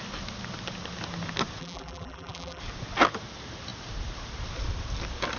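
Fillet knife cutting a tuna fillet on a rubber cutting mat: soft scraping with a few short sharp clicks, the loudest about halfway through and a quick cluster near the end.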